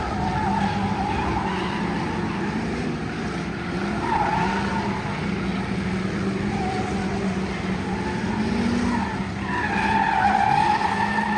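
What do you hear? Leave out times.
Ford Crown Victoria race cars' V8 engines running hard around a paved oval, pitch rising and falling as they pass, with tires squealing several times through the turn.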